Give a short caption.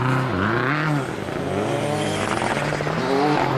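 Subaru Impreza WRX STI rally car's turbocharged EJ20 Spec C flat-four, with equal-length headers and a twin-scroll turbo, revving up and down again and again through quick gear changes on the sequential gearbox as the car slides through the corners.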